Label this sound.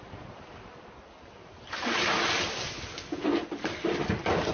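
water splash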